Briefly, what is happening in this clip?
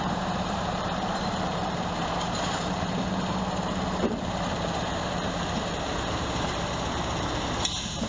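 Class 56 diesel locomotive's Ruston-Paxman 16-cylinder engine running loudly as the locomotive draws up and passes at close range.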